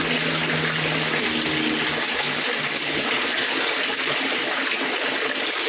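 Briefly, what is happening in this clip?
Water pouring and splashing steadily into a koi pond, a continuous rushing hiss.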